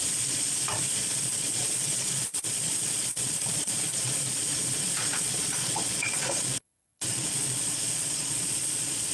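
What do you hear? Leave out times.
Celtuce strips and sliced onions sizzling in a stainless steel wok, stirred with a wooden spatula that clicks and scrapes against the metal now and then. The sound cuts out for a moment late on.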